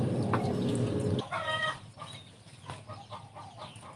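12-volt DC submersible hydroponic pump running, humming and churning the water in a bucket, then cutting off sharply about one and a half seconds in. Right after, a chicken clucks briefly.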